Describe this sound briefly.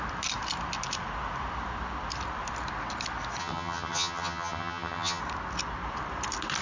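Small scattered clicks and rattles of a metal screwdriver and plastic toy-train parts being handled.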